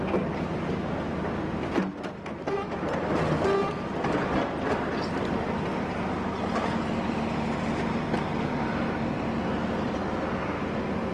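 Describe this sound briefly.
Cat 352F excavator's 15.2-litre Cat C15 ACERT diesel engine running under load while it loads demolition rubble into a dump truck. Rubble crashes and clatters into the steel truck bed.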